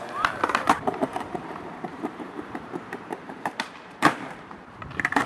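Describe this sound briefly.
Skateboards on stone paving: a dozen or so sharp, irregular clacks of board tails and decks hitting the ground over the rumble of wheels rolling, with voices in between.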